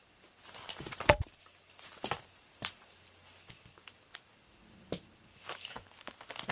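Scattered taps and thumps of a cat pouncing and scrambling on foam floor mats after a wand toy, with one sharp knock just over a second in.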